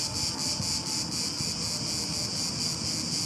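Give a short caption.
A dense chorus of insects: a high buzz that pulses rapidly and keeps going without a break.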